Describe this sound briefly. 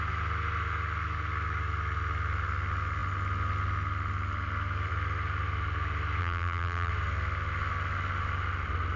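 Powered paraglider's paramotor engine and propeller running steadily in flight.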